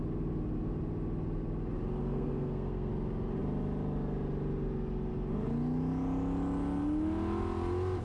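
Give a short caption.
Twin-turbocharged Ford Mustang 4.6-litre two-valve V8 heard from inside the cabin while driving.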